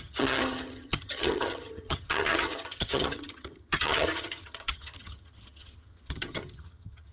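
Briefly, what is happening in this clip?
Irregular sharp knocks and cracks, something hard being broken apart.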